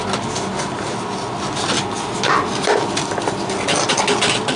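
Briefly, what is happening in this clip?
A wooden-handled knife scraping and chipping at a crust of hardened salt.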